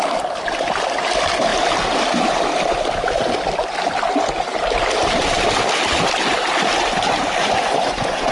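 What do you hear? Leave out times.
Continuous splashing of a Weimaraner and the person just behind it wading through a shallow river, with many quick irregular splashes over the rush of the water.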